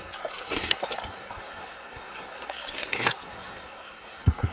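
Spring water trickling and gurgling steadily out from among rocks, with a few short splashing sounds and two dull bumps near the end.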